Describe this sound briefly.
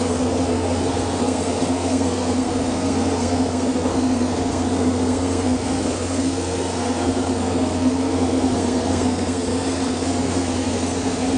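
Steady hiss of a compressed-air paint spray gun spraying a boat hull, over the constant hum of the booth's air-moving machinery.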